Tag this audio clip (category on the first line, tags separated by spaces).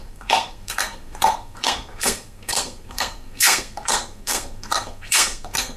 Sound effects > Human sounds and actions
individual FR-AV2 person experimental Alien original applause solo-crowd XY single Tascam NT5 indoor Rode weird alternate